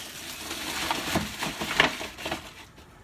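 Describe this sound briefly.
Plastic wrapping of bath bombs rustling and crinkling as they are handled.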